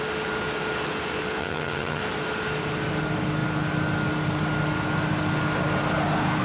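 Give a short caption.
Steady mechanical hum and whine of running Francis turbines, over the rush of turbine discharge water churning out of the draft tubes.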